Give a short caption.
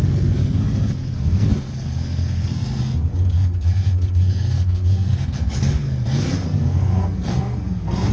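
Demolition derby car's engine running hard, its revs rising and falling again and again as it drives.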